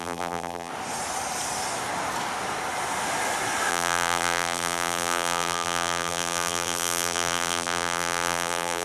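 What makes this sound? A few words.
train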